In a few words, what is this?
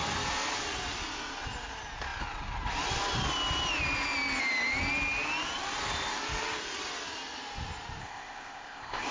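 electric chainsaw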